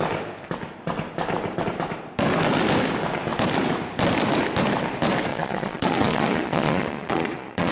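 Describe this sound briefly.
Aerial fireworks display: rapid volleys of shells bursting with sharp bangs and crackle.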